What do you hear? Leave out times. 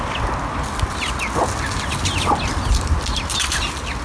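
Chickens clucking in short separate calls, with a few brief high chirps.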